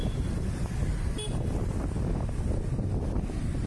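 Wind buffeting the microphone on a moving scooter, over steady engine, road and traffic rumble. A brief higher-pitched sound comes about one and a half seconds in, and the sound cuts off suddenly just before the end.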